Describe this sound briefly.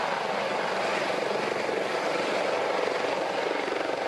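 Twin-engine Eurocopter Dauphin helicopter's turbines and rotor running as it lifts off and climbs away. A steady, continuous sound that grows gradually louder.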